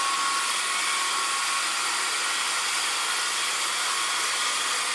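A belt grinder's abrasive belt grinding a steel billet, giving a steady, even hiss.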